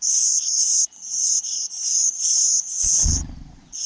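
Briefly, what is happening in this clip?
Nestlings begging for food: a rapid chorus of high-pitched cheeps that comes in three loud bursts, with scattered single cheeps between. A few brief dull thumps break in.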